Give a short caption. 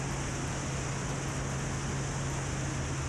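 Extra 330LX aerobatic airplane's six-cylinder Lycoming engine and propeller running steadily at speed in a low pass, with a steady low drone and rushing airflow noise.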